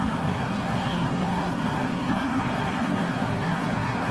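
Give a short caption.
An approaching train at a closed level crossing, a steady low hum with a rushing noise that grows gradually louder as it nears.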